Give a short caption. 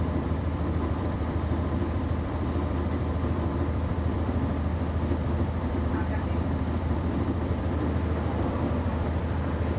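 Cummins ISC straight-six diesel of a 1999 NovaBus RTS transit bus running at a steady speed, heard from inside the bus as a constant low drone.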